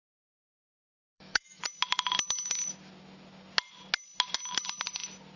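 Spent cartridge cases dropping and clinking, each a quick run of sharp metallic clinks with a bright ring that dies away. Two drops, the first about a second in and the second about two seconds later, with a low steady hum between them.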